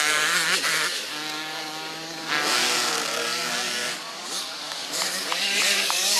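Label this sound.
dirt bike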